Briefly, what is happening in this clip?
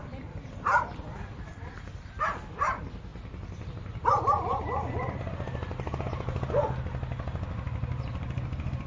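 A dog barking.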